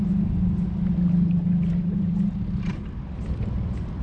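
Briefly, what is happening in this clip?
Small boat's outboard motor running steadily with a low drone while trolling.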